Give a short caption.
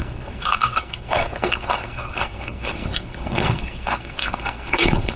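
A person chewing and crunching crisp food close to the microphone: irregular sharp crunches with quieter chewing between, from nachos and raw vegetables such as baby carrots. A faint steady low hum sits underneath.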